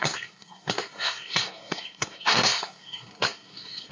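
A tent peg being hammered into the ground: about seven sharp knocks, roughly one every two-thirds of a second.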